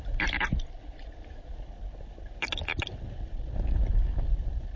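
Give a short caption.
Underwater river noise heard through a diver's camera: a low, surging water rumble with scattered sharp clicks and knocks.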